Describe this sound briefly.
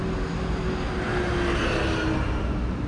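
Road traffic passing: a steady rumble of engines and tyres.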